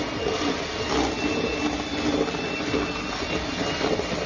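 Handheld electric mixer running steadily with a thin motor whine, its beaters whipping egg whites and sugar into a meringue in a stainless steel bowl.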